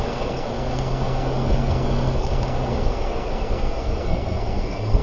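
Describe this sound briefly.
BMW K1600GTL's inline-six engine on the road.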